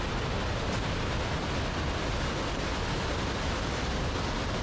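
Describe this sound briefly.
Steady rushing of water from the Akiu Ōtaki waterfall, an even, loud wash of noise, with a few faint clicks.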